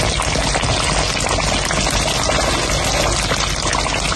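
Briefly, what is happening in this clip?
Thick butter chicken gravy bubbling and popping in a pan while a spatula stirs it.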